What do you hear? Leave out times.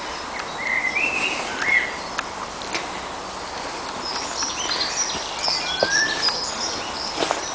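Several woodland songbirds singing at once, with many short high chirping phrases and a few lower whistled ones, over a steady outdoor hiss. Faint footsteps on the path now and then.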